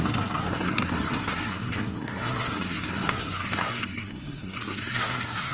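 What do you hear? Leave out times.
A dense school of sarpunti barbs thrashing at the water surface while feeding, making a steady churning splash and slosh of water.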